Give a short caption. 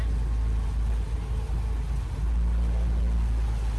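Small fishing boat's engine running steadily underway, heard loud as a low, continuous rumble from inside the cabin.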